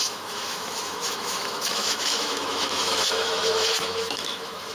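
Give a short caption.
Rustling and scraping of a cardboard square being slid slowly out of a thick winding of wool yarn.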